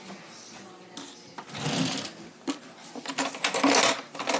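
Rapid, irregular clattering and rattling of small hard objects being handled and rummaged through, starting about one and a half seconds in and getting louder toward the end.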